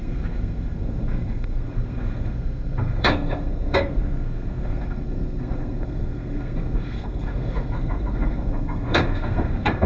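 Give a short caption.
Old scissor-gate elevator running between floors.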